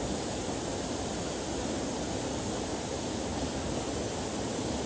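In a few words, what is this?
stream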